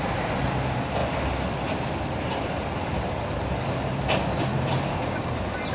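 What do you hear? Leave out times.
Mack CH tractor's diesel engine running as the truck pulls slowly away with a loaded lowboy trailer, heard at a distance with people's voices around.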